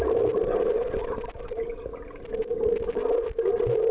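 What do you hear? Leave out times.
Muffled underwater sound in a swimming pool, picked up by a submerged camera.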